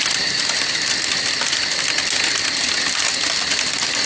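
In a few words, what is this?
campfire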